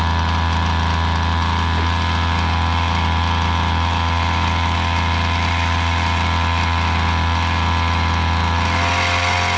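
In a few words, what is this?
sprayer engine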